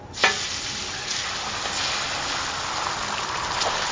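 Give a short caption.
Egg sizzling on a hot flat-top griddle while a giant omelette is rolled with a metal spatula, with scraping and clinks.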